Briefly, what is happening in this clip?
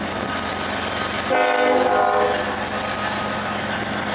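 Lead locomotive NS 8101, a GE ES44AC diesel, sounds its air horn for the grade crossing.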